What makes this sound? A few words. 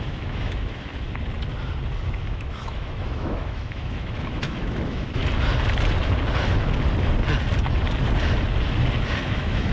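wind noise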